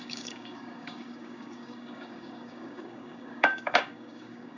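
A metal fork clinks against the mixing bowl two or three times about three and a half seconds in, one clink ringing briefly, over a steady low hum.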